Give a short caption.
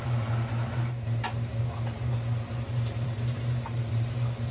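Electric cooker humming steadily under a pot of beef broth heating toward the boil, with a few light clinks and knocks of a utensil or pot lid.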